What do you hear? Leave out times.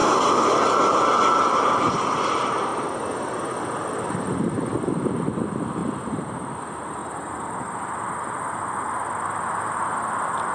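Narrow-body jet airliner passing by.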